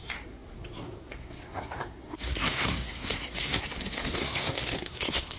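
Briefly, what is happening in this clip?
Fresh basil leaves being torn and picked by hand.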